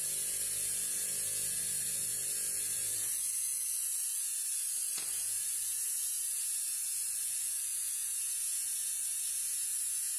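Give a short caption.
Washing-machine universal motor running steadily under an external speed controller, a strip of wood pressed against its spinning shaft without pulling its speed down.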